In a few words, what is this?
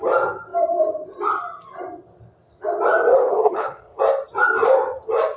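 dog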